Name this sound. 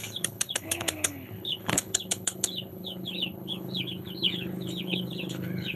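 birds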